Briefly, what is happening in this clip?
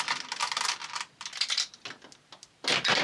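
Glass marbles fired one after another from a Cross Fight B-Daman toy shooter, clicking and clattering across the plastic-walled arena and knocking into plastic pucks. There are rapid, irregular clicks throughout, with a few louder clusters.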